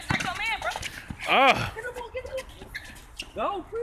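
People shouting on an outdoor basketball court. A short call comes early, a louder drawn-out yell about one and a half seconds in, and another short call near the end, with a few short thuds of a ball being dribbled near the start.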